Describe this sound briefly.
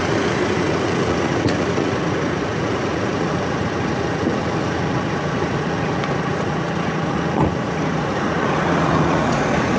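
A car engine running with road noise that swells and fades.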